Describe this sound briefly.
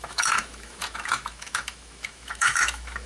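Hard plastic parts of a model engine kit clicking and clattering as pistons and connecting rods are handled and fitted onto the crankshaft: many irregular light clicks and knocks.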